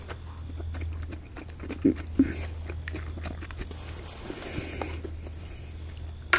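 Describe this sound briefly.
A person eating zosui, rice in soup.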